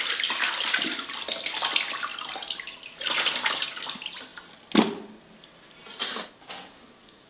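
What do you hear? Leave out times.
Water sloshing and splashing in a metal basin as whole raw chickens are washed by hand and lifted out dripping, in irregular bursts with short pauses.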